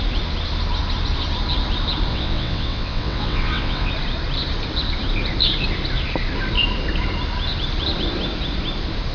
TaoMi, Nantou County - Morning in the mountains
Bird calls, Morning in the mountains, Chicken sounds